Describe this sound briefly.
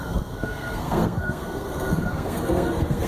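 Gusty wind buffeting the microphone, in uneven surges.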